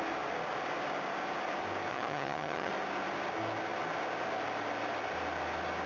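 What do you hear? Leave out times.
Machinery of a tin-mining suction boat running steadily.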